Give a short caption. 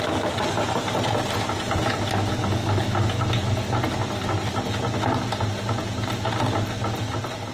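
Motor-driven meat grinder with a red flywheel running and crushing hard candy, a loud, dense crunching rattle.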